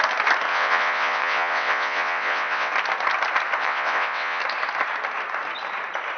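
Spectators applauding, a dense patter of hand claps that eases off slightly near the end.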